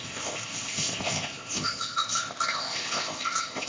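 Cattle at a wooden feeding trough: scattered knocks and rustling of leafy fodder. A few short, high-pitched pips sound faintly in the middle.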